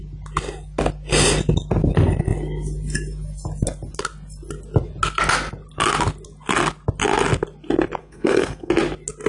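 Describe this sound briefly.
Dry crunching and snapping of hard 'Badger' chalk.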